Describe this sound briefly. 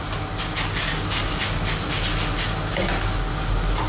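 Wooden spoon stirring and scraping minced meat around a non-stick wok, a scatter of soft scrapes and taps over a faint steady low hum.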